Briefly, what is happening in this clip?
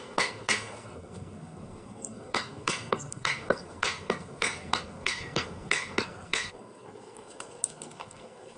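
Sharp knocks, as of hard things struck together.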